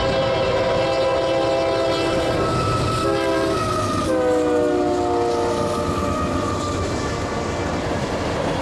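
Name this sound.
freight train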